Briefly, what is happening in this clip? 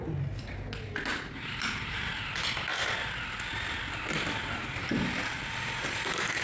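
Tile-leveling clips and wedges being set on large porcelain floor tiles: scattered hard clicks and knocks of plastic on tile.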